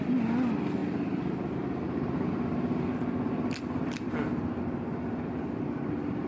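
A motor engine running steadily, a constant low drone, with two or three sharp clicks about halfway through.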